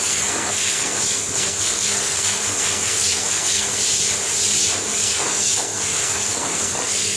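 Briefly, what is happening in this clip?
Underwater treadmill running: a steady hum and hiss of its machinery and moving water, with water sloshing as a dog walks through it.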